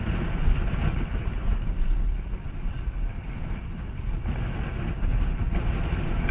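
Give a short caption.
Wind rushing over the microphone of a camera on a road bike descending fast: a steady low rumble of air.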